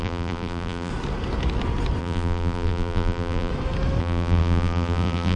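Motorcycle engine running on the move, under a steady rush of wind and wet-road noise. The engine note dips a little, then climbs steadily through the second half as the bike speeds up.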